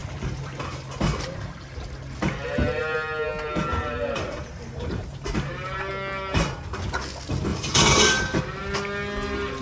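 Young calves bawling, three long calls of about a second each, over a steady low hum. A short hiss about eight seconds in.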